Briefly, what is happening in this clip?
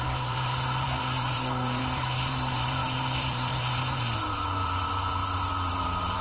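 E-flite Apprentice S 15e's brushless electric motor and propeller whining, picked up by a camera on the plane, over a rush of air noise.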